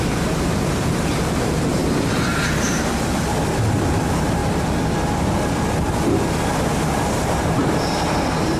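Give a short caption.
Fishing boat's engine running steadily: a constant low drone under an even rushing noise of wind and sea.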